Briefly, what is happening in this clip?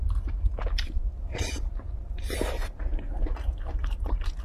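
Close-miked eating: a person biting and chewing crunchy food, with many small crackles and wet chewing.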